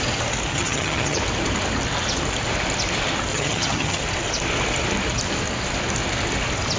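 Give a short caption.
Steady trickling of running water.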